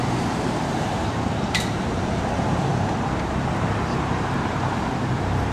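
Street traffic: a steady hum of cars passing, heavy in the low end, with one short click about one and a half seconds in.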